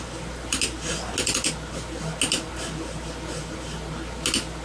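Light, sharp taps of fingertips on an iPhone touchscreen, coming in small clusters of two or three about four times.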